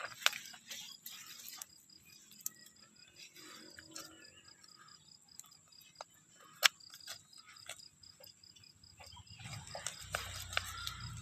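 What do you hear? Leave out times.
Hands digging and pulling shallot bulbs from gravelly soil: scattered crackles, rustles and sharp clicks.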